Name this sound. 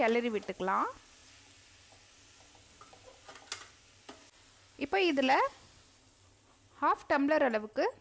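stirring pan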